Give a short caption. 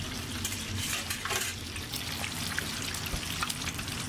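Chicken wings deep-frying in a large pot of very hot oil: a dense, steady sizzle full of small crackling pops, with a steady low hum underneath.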